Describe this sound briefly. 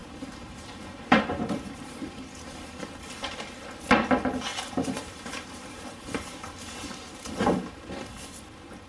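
A handful of sharp knocks and thuds, irregularly spaced, with soft clicking and rustling between them, in a small room.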